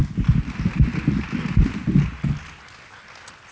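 Microphone handling noise as a handheld mic is passed over and set at a lectern: irregular low thumps and rustling for about three seconds, then quieter.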